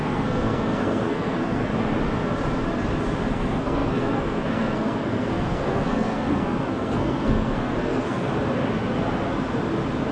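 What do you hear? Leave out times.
Steady room noise of a large, echoing jiu-jitsu training hall while pairs grapple on the mats, with muffled voices in it.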